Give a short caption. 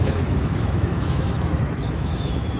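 A vehicle engine running steadily with a low rumble.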